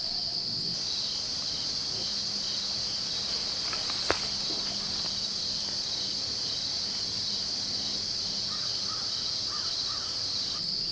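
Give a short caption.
Steady, high-pitched insect chorus, the continuous shrilling of crickets and katydids in late-summer woods.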